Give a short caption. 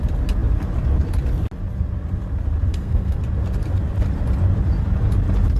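Vehicle driving along a narrow mountain forest road: a steady low engine and road rumble, with faint scattered clicks.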